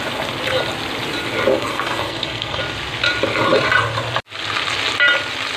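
Cut okra and fried onions sizzling in hot oil in a metal pot while a metal spoon stirs them, with short scrapes and clinks of the spoon against the pot every second or so. The sound drops out briefly about four seconds in.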